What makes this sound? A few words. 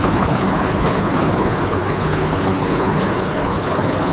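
boat engine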